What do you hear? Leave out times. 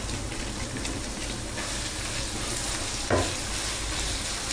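Freshly added sliced onions sizzling in hot oil in a wok while a wooden spoon stirs them.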